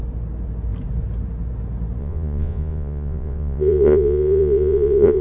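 Low, steady road rumble inside a moving BMW's cabin. About three and a half seconds in, one long ringback tone of about two seconds sounds from an outgoing phone call that has not yet been answered.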